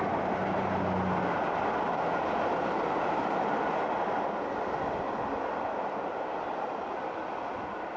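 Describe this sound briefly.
Steam locomotive Tornado, a Peppercorn A1 Pacific, approaching at speed on the main line.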